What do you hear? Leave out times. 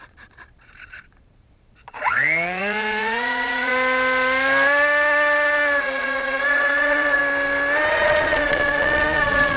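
Electric motor and propeller of a Floater Jet RC motor glider heard from its on-board camera: after a short run of rapid pulses.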